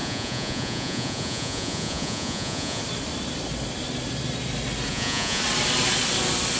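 Electric multirotor drone's motors and propellers buzzing steadily in flight. The sound grows louder and brighter about five seconds in as the drone comes close overhead.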